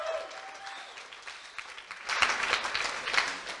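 Audience applauding, with a held cheer at the start and the clapping growing louder about two seconds in.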